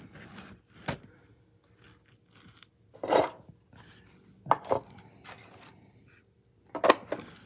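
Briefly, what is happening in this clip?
Handling sounds of a plastic HO-scale model locomotive, its cardboard box and paper sheet: scattered sharp clicks and knocks with short rustles and scrapes in between.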